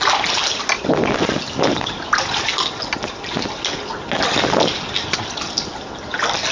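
Water splashing and dripping around a paddled kayak: small, irregular splashes and drips every second or so.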